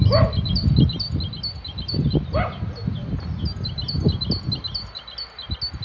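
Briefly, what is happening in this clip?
Great tit singing: bouts of fast, high repeated notes, three runs with pauses between, with a few short, lower calls from another animal in between.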